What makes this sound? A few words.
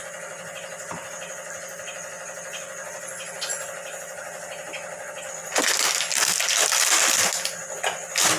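food handling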